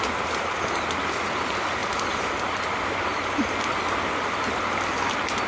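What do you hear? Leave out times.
Open wood fire crackling over a steady hiss.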